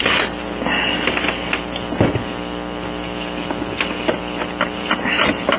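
Small metal clicks and scrapes as a piston ring on a Kymco Super 9 scooter engine is squeezed with a thin screwdriver while the finned cylinder is worked down over the piston, with one sharper knock about one and a half seconds in. A steady low hum runs underneath.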